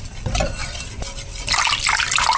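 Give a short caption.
Wire whisk stirring shiratamako rice flour and water into a batter in a glass bowl: steady swishing with a few sharp clinks of the whisk against the glass.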